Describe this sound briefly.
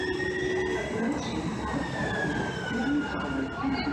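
Siemens S200 light rail car pulling in along an underground station platform: steady rumble of wheels on rail under the high whine of its electric traction drive.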